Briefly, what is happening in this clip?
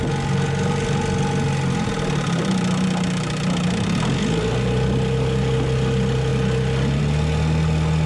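A 1961 Johnson Seahorse two-stroke outboard motor starting: a few short bursts.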